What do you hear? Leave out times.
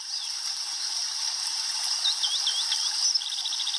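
Shallow stream flowing and trickling over stones and around branches, a steady rushing hiss, with small birds chirping and trilling on and off throughout.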